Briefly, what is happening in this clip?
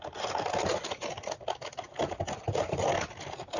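Small glossy plastic accessory bag crinkling and rustling as it is pulled from cardboard packaging and torn open.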